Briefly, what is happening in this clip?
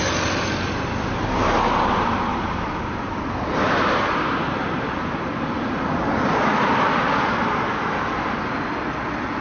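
Street traffic.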